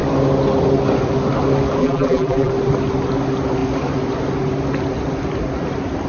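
Motorboat engine running steadily out on the river, an even low hum that eases off slightly near the end.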